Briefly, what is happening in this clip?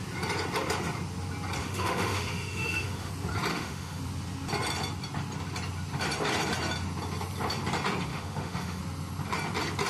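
LiuGong crawler excavator's diesel engine running steadily under load, with repeated clanking and scraping from the bucket as it digs soil and tree roots.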